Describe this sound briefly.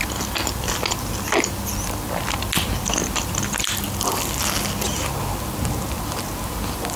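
A person chewing food close to the microphone, with irregular sharp, wet mouth clicks and crunches.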